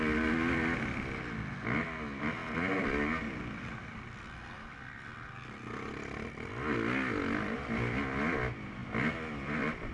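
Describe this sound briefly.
Motocross bike engine heard from on the bike, revving up in repeated surges and dropping off between them as the rider accelerates out of turns and backs off.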